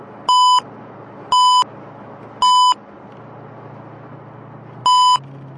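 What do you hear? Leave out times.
Eleven short, loud censor bleeps, a steady single-pitched beep tone standing in for curse words, spaced irregularly over the steady road noise of a moving car's cabin.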